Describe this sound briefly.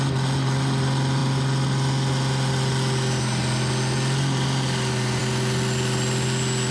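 Turbocharged diesel engine of a tuned pulling tractor (about 1000 hp) running loud at a steady high speed.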